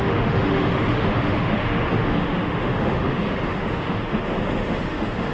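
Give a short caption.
A 500 Series Shinkansen trainset running past and pulling away, its rumble and wheel noise slowly fading.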